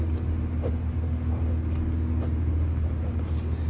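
Pen writing on notebook paper: a few faint short strokes as numbers and fraction bars are written, over a steady low hum.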